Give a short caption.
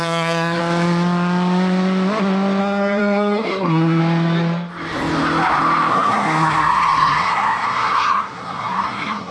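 Hillclimb race cars at speed. First a race-tuned VW Beetle's engine is held at high revs, with a few brief breaks in the note.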